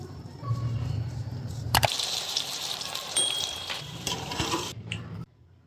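Potato pakoras deep-frying in hot oil in a kadai: a loud, even sizzle that starts with a click about two seconds in and cuts off suddenly about a second before the end. Before it, quieter wet noise of grated potato being squeezed by hand.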